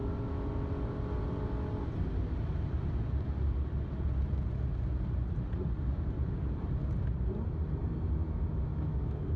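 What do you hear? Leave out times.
Alfa Romeo GTV6's Busso V6 engine heard from inside the cabin at track pace, pulling hard with its pitch climbing through the revs and dropping back at each gear change, over steady road and wind noise.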